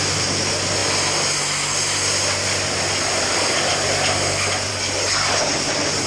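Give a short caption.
High-pressure water jet from a car-wash lance hissing steadily as it rinses foam off a KTM dirt bike, with a low, steady hum underneath.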